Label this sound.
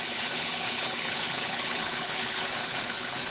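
metal lathe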